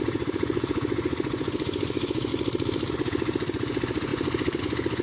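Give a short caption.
Small engine-driven water pump running steadily at a constant speed, with water gushing from its outlet pipes.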